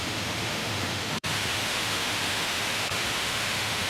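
Steady hiss of light rain falling on the forest leaves. The sound drops out for an instant a little over a second in, and a short high tick comes about three seconds in.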